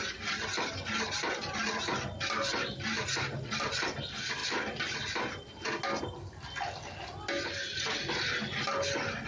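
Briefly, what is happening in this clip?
A steel spoon stirring and scraping around a stainless steel pot of milk and custard.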